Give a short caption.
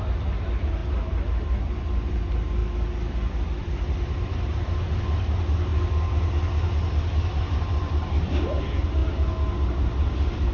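Pakistan Railways diesel-electric locomotive idling with a steady, deep engine rumble.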